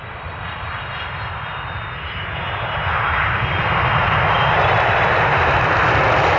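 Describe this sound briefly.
Boeing 777F's GE90 jet engines: a faint whine on approach that slowly grows louder.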